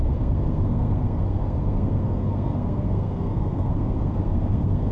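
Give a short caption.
Datsun 810 Maxima's engine and tyres droning steadily, heard inside the cabin as the car rolls slowly over wet pavement.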